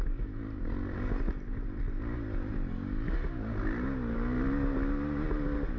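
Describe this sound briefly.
Off-road dirt bike engine being ridden hard, its pitch rising and falling constantly as the throttle is opened and closed. The bike clatters and scrapes over the rough trail.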